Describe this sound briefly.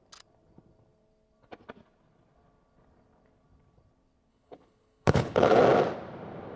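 Aerial firework shells bursting.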